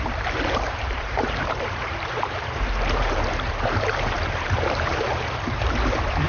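Muddy floodwater rushing along a flooded track, heard through a mobile phone's microphone as a steady rushing noise. A low rumble grows stronger about three seconds in.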